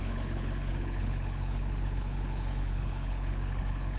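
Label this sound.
tractor engine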